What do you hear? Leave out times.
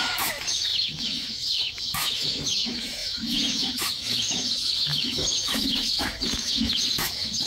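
Chickens clucking.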